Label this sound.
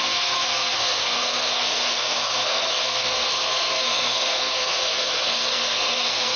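quadcopter drone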